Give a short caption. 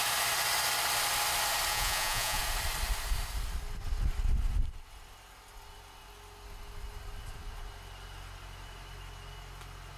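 Supercharged 3.8-litre V6 of a 1989 Ford Thunderbird Super Coupe idling steadily just after being started, heard close up over the open engine bay.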